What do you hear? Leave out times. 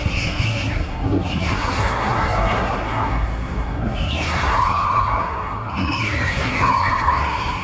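Electric go-kart driven hard on an indoor tarmac track: a constant low rumble of tyres and chassis.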